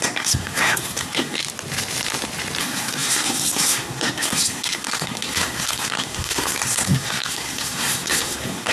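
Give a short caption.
Blocks of gym chalk being crushed and crumbled by hand: a constant irregular run of crunches and sharp snaps, with loose chalk crumbs falling back onto a pile of powder and broken pieces.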